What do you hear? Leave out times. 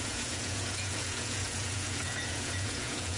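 Marinated prawns shallow-frying in oil over a low flame, a steady sizzle with a low hum beneath it.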